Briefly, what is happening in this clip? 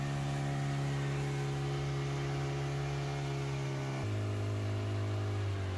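Vehicle engine running steadily.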